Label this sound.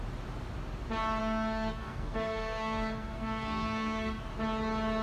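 ship horn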